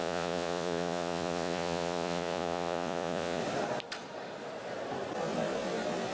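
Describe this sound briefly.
Indistinct murmur of a crowd of spectators, steady.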